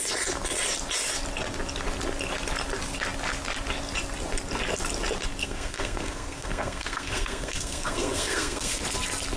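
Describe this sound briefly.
Close-miked eating of roast chicken crusted with chili flakes and sesame: irregular biting, crunching and wet chewing.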